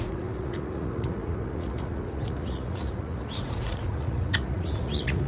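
Steady outdoor background hum with scattered short, high chirps and clicks; a sharp click about four seconds in is the loudest.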